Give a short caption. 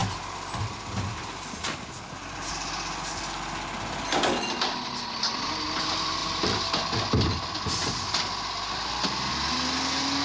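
Side-loader garbage truck running while its automated side arm lifts and empties wheelie bins.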